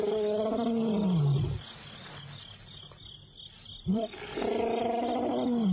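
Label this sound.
lion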